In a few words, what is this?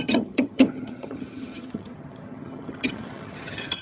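hand tools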